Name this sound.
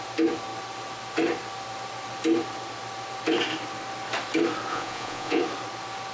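clock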